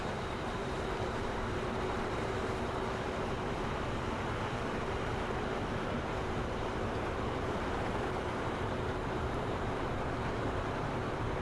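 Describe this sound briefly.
Ferretti motor yacht cruising past, its engines giving a steady rumble mixed with water wash, with a faint steady hum over it.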